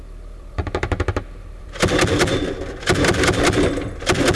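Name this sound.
gunfire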